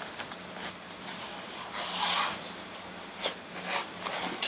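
Hands gripping and rubbing along a worn bicycle tyre on its wheel: a soft scuffing about two seconds in, then a few light clicks near the end.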